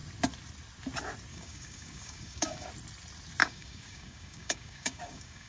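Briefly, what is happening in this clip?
Food frying in a pan with a steady sizzle.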